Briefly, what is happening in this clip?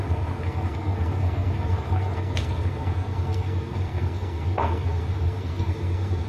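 Water at a rolling boil in a shallow pan of sliced lotus root, a steady bubbling.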